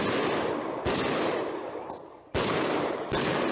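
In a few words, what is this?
fireworks cake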